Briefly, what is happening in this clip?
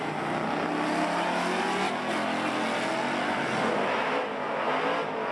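Drag cars' V8 engines running at the starting line, revved up and down over and over.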